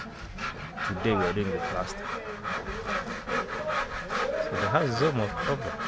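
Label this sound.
hand saw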